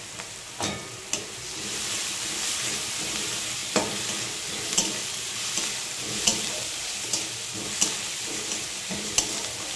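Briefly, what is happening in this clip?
Chopped onions, garlic and ginger sizzling in hot oil in a metal kadai, stirred with a metal spatula that scrapes and knocks against the pan.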